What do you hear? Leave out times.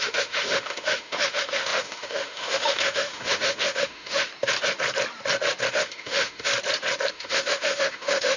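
Spices being ground stone on stone: a hand-held grinding stone (lohoro) worked back and forth over cumin seeds on a flat Nepali grinding slab (silauto), making a steady run of quick scraping strokes.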